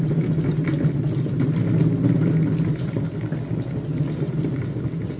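A cat exercise wheel spinning with a steady low rumble as a cat runs inside it.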